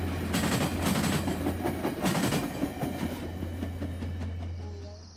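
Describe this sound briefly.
VIA Rail passenger train led by EMD F40PH-3 diesel locomotives passing close by. A steady low diesel drone builds in.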